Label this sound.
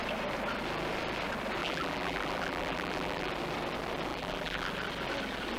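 kart engine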